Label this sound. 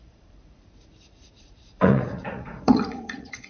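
paintbrush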